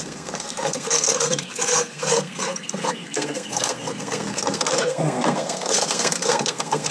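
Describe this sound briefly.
Rusted-through steel rocker panel of a 2005 Chevy Silverado 2500HD being pulled apart by hand: a steady run of small crackles, crunches and scrapes as the rotted sheet metal and rust flakes break away.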